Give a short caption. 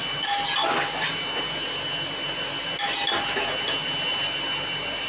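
Perforated steel spatula clinking and scraping against the inside of an aluminium pressure cooker as onions frying in oil are stirred, in three short bursts.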